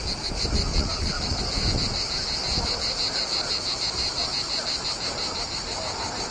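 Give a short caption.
A chorus of cicadas: a steady, high, rapidly pulsing rasp throughout.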